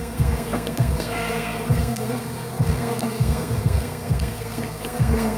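A swarm of stingless bees buzzing steadily around their opened wooden hive box, mixed with repeated low bumps from the camera being handled and a few light clicks.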